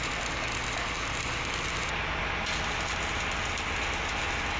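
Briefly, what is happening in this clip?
Stick (arc) welding on steel: the electrode crackling and sizzling steadily, over a steady low hum.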